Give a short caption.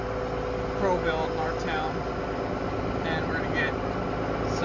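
Steady road and engine rumble inside a moving pickup truck's cab, with brief indistinct voices.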